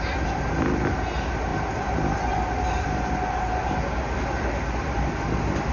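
Keihan 3000 series electric train running at speed: a steady rumble of wheels on rail with a steady whine from its Toyo IGBT-VVVF traction motors.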